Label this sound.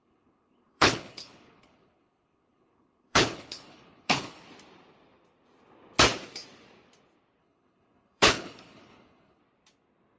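rifle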